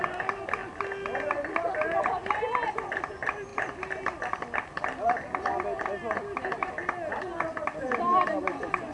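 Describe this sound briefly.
Several voices of softball players calling and shouting over one another during a play.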